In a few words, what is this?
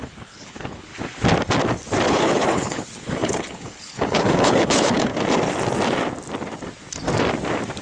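wind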